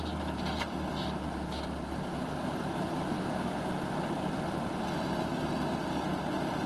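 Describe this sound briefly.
2007 Ditch Witch XT1600 crawler loader's engine running steadily while its hydraulics work the backhoe boom and bucket. The low rumble grows louder a few times, with scattered light clicks and clanks from the attachment.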